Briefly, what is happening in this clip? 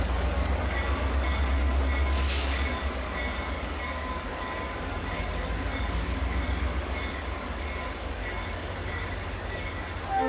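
Norfolk Southern diesel locomotives rumbling as they move away off a wooden trestle, with a high wheel squeal that wavers in pitch.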